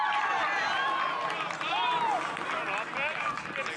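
Voices at an outdoor lacrosse game shouting short calls, several overlapping.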